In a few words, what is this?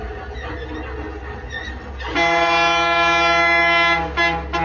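vehicle horn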